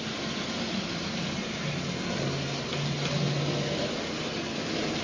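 Marx Commodore Vanderbilt electric toy locomotive running on tinplate track: its motor hums and its wheels run on the rails, a steady low hum whose pitch shifts a little now and then.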